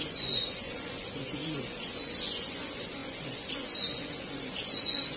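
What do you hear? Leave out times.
Insects droning steadily at a high pitch.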